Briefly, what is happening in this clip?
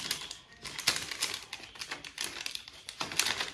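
A postal envelope being cut open along its side: a quick, irregular run of crisp snips and clicks with paper rustling, in several spells with brief pauses.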